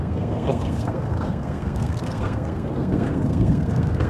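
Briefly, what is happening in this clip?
A small motorboat's engine running steadily, with wind buffeting the microphone and a few brief clicks.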